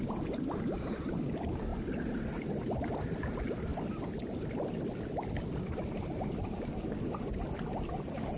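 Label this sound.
water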